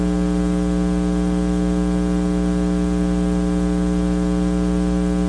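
Steady electrical mains hum with a buzzy edge from the sound system, even and unchanging, with no voice over it.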